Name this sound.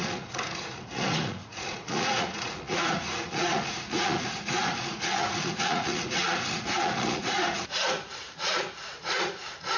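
handsaw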